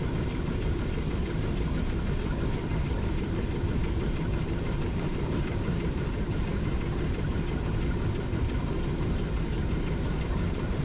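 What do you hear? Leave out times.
Steam locomotive running along the track, heard from a camera held outside the cab window: a steady, loud rumble of the engine, running gear and rails.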